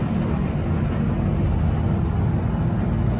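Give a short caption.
Cat 160M motor grader's diesel engine running close by, a steady low drone.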